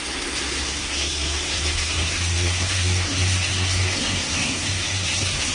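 Kitchen sink tap running hot water in a steady stream, with a low steady hum under the rush of water.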